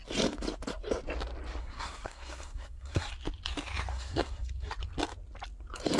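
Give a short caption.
Close-up chewing and biting of watermelon flesh, a run of irregular crunches, with a metal spoon digging into the half melon.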